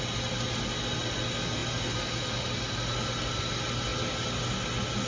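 Automated key-cutting kiosk running: a steady machine hum and hiss, with a faint high tone joining about two and a half seconds in.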